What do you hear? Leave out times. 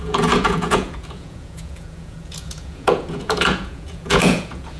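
Small metal guitar tuner parts clicking and clinking as a set of no-line Kluson tuners is fitted into a guitar headstock, with knocks of the wooden neck being handled. A handful of sharp clicks.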